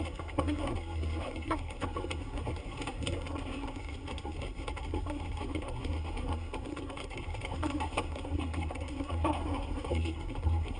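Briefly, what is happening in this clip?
Fishing boat's engine running steadily with a low drone, under a constant rush and splash of sea water against the hull.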